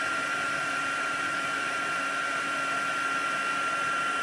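Embossing heat tool blowing hot air steadily, with a thin high whine over the rush of air, as it melts gold embossing powder on a stamped card.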